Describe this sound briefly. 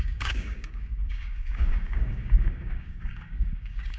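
Airsoft guns firing.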